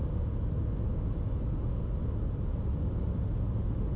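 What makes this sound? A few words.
car engine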